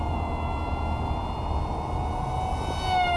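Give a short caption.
High-pitched whine of the XK A180 F-22 RC plane's brushless motor and Gemfan Hurricane 3018 propeller in flight.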